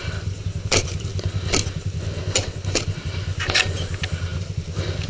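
Kawasaki KLX 150 G trail bike's single-cylinder four-stroke engine running steadily, with sharp knocks roughly once a second as the bike rolls over the rough dirt track.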